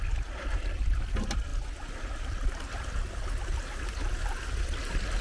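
A small mountain stream trickling over rocks, under a steady low rumble of wind on the microphone, with one brief knock about one and a half seconds in.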